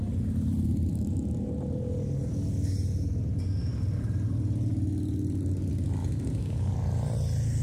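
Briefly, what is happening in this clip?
Motorcycle engines running as a procession of bikes rides past, some of them revving.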